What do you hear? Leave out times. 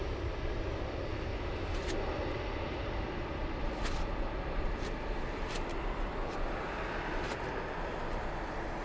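A British Airways Airbus A380's four Rolls-Royce Trent 900 jet engines at takeoff.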